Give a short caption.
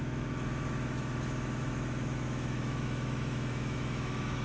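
Fire truck's engine running at a steady speed, powering its water pump to feed the hose, with a constant low hum.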